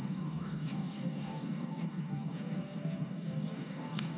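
Steady high-pitched chorus of insects, finely pulsing without a break, with one short click near the end.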